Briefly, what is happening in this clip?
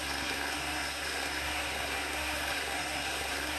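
Cordless tire inflator's small piston compressor running steadily, a constant motor hum and whir, as it pumps up a flat motorcycle tyre.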